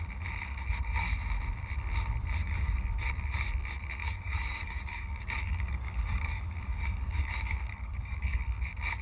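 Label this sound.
wind noise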